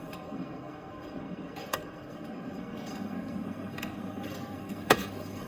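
Metal serving spoon clinking and scraping in a stainless steel buffet dish, a few light clinks with one sharper clink near the end, over a steady low hum.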